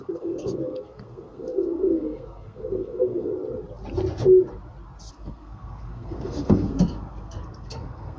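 Racing pigeon cooing: a run of low, wavering coos through the first half, broken by a sharp knock about four seconds in.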